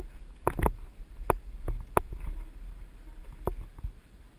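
Mountain bike rattling down a rough dirt trail: irregular sharp clacks and knocks as the bike jolts over roots and stones, over a steady low rumble.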